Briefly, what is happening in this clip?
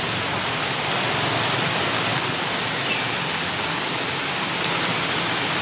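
Steady, even hiss.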